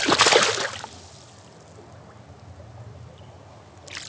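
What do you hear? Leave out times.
A small smallmouth bass released into the river.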